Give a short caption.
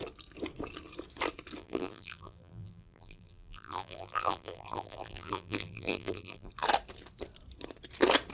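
Close-miked chewing of sauced seafood: wet, sticky mouth sounds packed with sharp crackling clicks. It goes in bursts, with a few short lulls between bites.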